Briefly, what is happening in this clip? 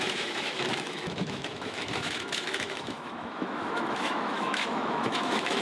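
Plastic mixing barrel of mortar dragged across brick paving: a steady scraping grind.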